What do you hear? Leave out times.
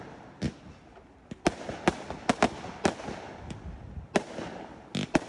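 Fireworks display.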